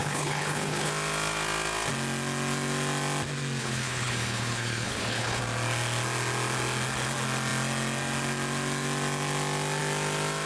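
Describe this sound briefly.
Chevrolet Corvette C7.R GTE race car's V8 engine heard from inside the cockpit, accelerating hard at full throttle.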